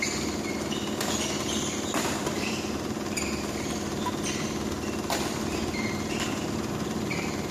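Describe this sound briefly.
Badminton rackets striking a shuttlecock in sharp, irregularly spaced cracks, with short high squeaks of shoes on the court floor, over a steady hum.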